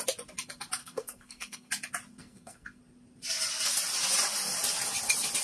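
Chopsticks beating eggs in a bowl, rapid clicks about six a second. A little under three and a half seconds in, the beaten egg goes into hot oil in a wok and sizzles steadily, louder than the beating.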